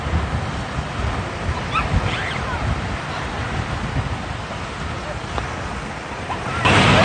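Wind on the microphone as a low rumble, with the rush of distant surf. About six and a half seconds in, a much louder rush of wind and surf noise starts suddenly.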